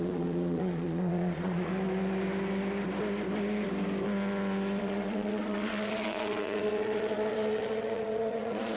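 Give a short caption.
Hillclimb race car engines under hard acceleration uphill, the note climbing in pitch and dropping back sharply at each gear change or as one car gives way to the next.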